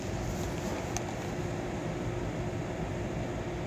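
Steady background hum and hiss of room noise, like a running fan or air conditioner, with one faint click about a second in.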